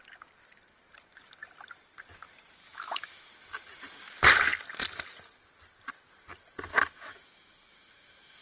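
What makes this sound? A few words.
water splash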